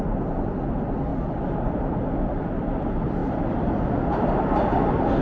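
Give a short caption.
Subway train approaching through the tunnel into an underground station.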